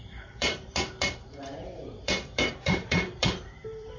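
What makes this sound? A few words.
hammer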